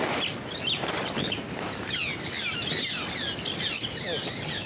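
Birds chirping: many short, quick calls that fall in pitch, overlapping and growing busier from about one and a half seconds in.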